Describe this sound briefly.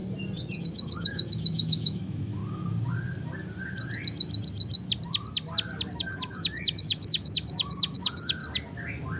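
White-headed munia singing canary-style.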